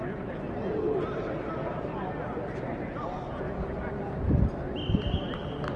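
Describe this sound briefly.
Voices of players talking and calling out across an open sports field.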